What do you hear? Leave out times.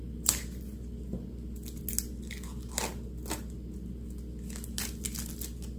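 Clear plastic wrap being torn and crinkled off a deck of oracle cards: scattered sharp crackles.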